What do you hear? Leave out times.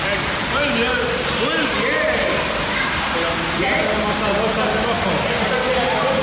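Steady rush of running water filling the space.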